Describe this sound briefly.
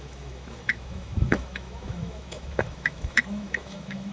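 Footsteps on a concrete path.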